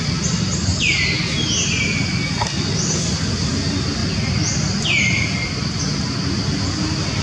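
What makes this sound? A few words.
bird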